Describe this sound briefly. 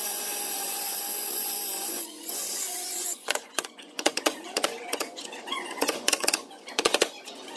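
Sped-up workshop audio of a rear axle bearing being cut off and knocked loose.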